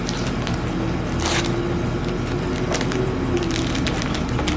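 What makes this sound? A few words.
plastic bag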